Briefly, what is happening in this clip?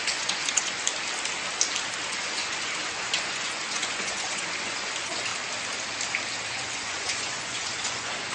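Steady rain falling on wet concrete and plants, with scattered single drops ticking.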